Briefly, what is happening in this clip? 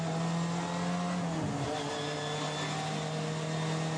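Race car engine heard from inside the cabin, running loud and steady.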